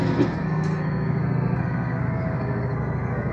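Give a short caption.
LG washing machine running in the last two minutes of its cycle: a steady motor hum with several steady tones.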